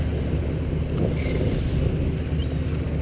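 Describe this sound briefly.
Steady low rumble of a sport-fishing boat's engine with wind on the microphone.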